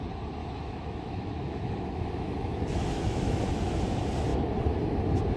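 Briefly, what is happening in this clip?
Sea surf breaking and washing up a sandy beach: a constant low rumble.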